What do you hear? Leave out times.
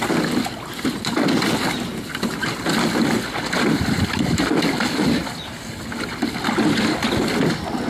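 A boxer dog splashing and sloshing in the shallow water of a plastic kiddie pool, pawing and dunking its head after a floating toy ball, in irregular bursts of splashing.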